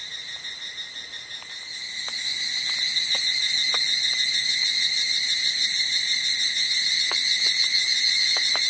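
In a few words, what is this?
insects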